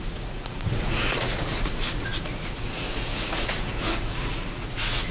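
Rustling and scattered light knocks from handling the camera and a siphon hose with a pipe on its end, over a steady low hum.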